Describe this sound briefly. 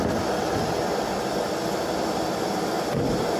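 Vacuum cleaner running steadily, air rushing through its hose.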